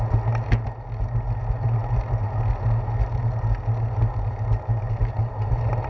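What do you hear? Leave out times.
Steady low rumble of wind and road vibration picked up by a handlebar-mounted GoPro Hero 4 on a bicycle rolling along a concrete path, with a few sharp knocks as the wheels cross the joints between the slabs.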